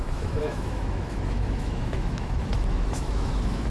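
Steady street noise: a low rumble of road traffic.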